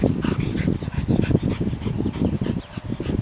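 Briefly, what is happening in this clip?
Black-and-white collie-type dog vocalizing in short, repeated bursts, with a toy held in its mouth.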